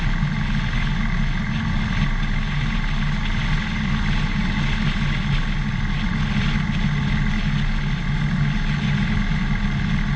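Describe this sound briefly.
Harley-Davidson Dyna Fat Bob's V-twin engine running steadily, picked up by a camera mounted on the motorcycle itself.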